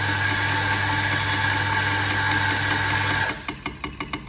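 On-demand espresso grinder motor running steadily as it grinds a timed double dose of coffee into a portafilter. It cuts off about three and a half seconds in, followed by a quick run of fading clicks.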